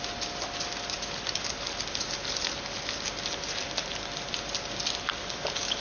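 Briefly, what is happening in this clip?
Guinea pigs nibbling and crunching lettuce leaves.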